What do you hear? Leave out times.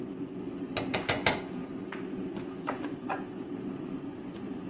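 A metal spoon and ladle clinking against a steel stockpot and a bowl as soup is spooned out.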